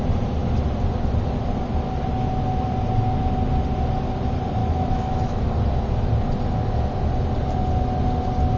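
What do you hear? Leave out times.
Steady engine drone and road noise inside a long-distance bus on the move, heaviest in the low end.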